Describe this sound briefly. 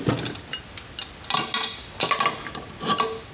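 Metal clinking and clicking of an adjustable wrench and nut against a fuel cell fill plate as a nut is tightened onto a -6 bulkhead fitting. Sharp clinks come in several clusters with short quiet gaps between them.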